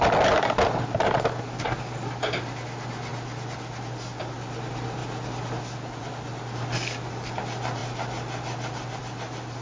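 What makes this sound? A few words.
crayon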